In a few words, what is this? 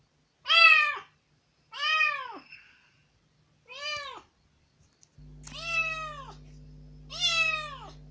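kitten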